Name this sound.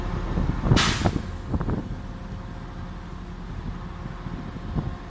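truck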